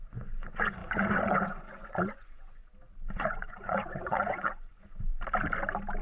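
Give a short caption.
Outrigger canoe paddle strokes heard from a camera mounted on the paddle.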